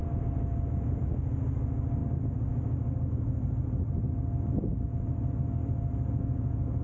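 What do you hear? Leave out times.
Ferry engine running with a steady low drone and a faint steady whine above it, mixed with the rushing noise of the wake along the hull and wind on the deck.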